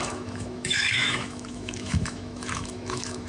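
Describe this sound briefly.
A fork mixing raw chicken pieces with cornstarch and seasonings in a plastic bowl.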